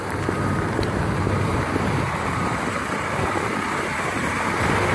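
Steady low rumble of an idling semi truck engine, with wind noise on the microphone and faint footsteps on wet concrete.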